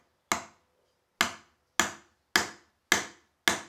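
The butt end of a curly teak hammer handle, with the Japanese hammer head on top, knocked down onto a wooden workbench seven times, making sharp wooden knocks about half a second apart. Each knock drives the head further onto the handle to seat it.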